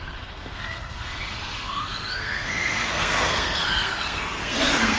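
Radio-controlled cars' electric motors whining, the pitch rising and falling as they speed up and pass, loudest about three seconds in and again near five seconds.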